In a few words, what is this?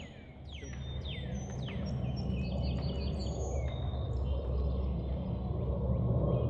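bird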